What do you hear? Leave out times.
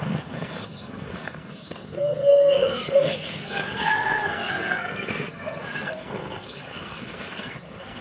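Small birds chirping repeatedly in short high notes.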